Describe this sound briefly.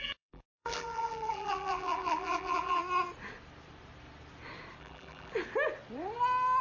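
Grey tabby cat yowling in long drawn-out meows that waver and slide down in pitch.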